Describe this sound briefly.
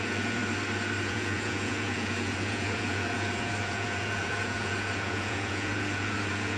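Eagle Star lathe running steadily with a low motor hum, spinning a combine harvester's auger shaft while its bearing seat is turned down to size.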